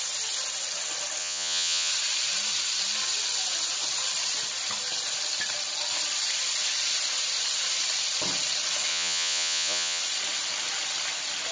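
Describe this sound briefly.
Battered catfish pieces deep-frying in hot oil in a wok, a loud steady sizzle.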